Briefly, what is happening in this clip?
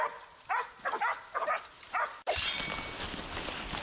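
Pig-hunting dog barking in quick runs of short, sharp barks, baying at a feral pig.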